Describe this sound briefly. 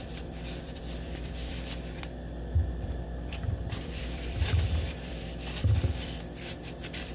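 Damp paper towel rubbing and crinkling over an apple's skin, wiping off sap that has leaked from the apple. A few dull knocks break in.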